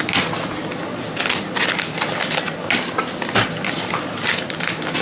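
Trading cards being handled, with irregular light clicks and rustles of card against card.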